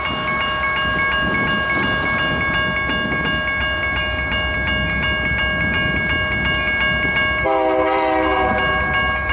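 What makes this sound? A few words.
train horn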